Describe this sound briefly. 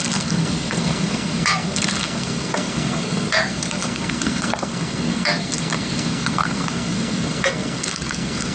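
Eggs cracked one after another against a stainless steel bowl.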